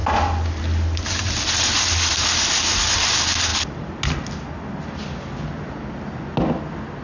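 Freshly fried, crispy pork-fat chicharon pieces tumbling and rattling together in a dense crackly rustle for a few seconds, which stops abruptly. Then two light knocks a couple of seconds apart.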